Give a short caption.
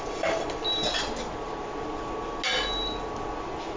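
Stainless-steel spatula, pan and steel plate clinking as a cooked chickpea-flour pancake is slid off the pan onto the plate: a handful of separate metal clinks and taps.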